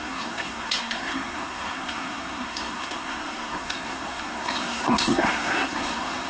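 Utensil scraping and clicking against the inside of an open tin can of pasta as food is scooped out. A few scattered light clicks, then a louder run of scrapes and clinks about four and a half seconds in.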